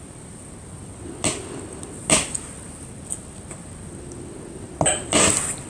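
Sharp plastic clicks and taps of diamond-painting work: resin drills being picked up and pressed onto the canvas with a drill pen. There are two single clicks, then a quick cluster of several near the end.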